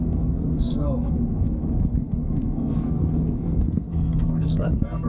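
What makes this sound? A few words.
pickup truck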